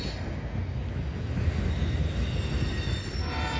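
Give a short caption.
Diesel freight locomotives sounding their multi-note air horn.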